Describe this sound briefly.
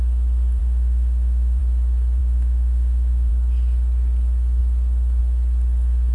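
Steady low hum, even and unchanging throughout, with no other clear sound over it.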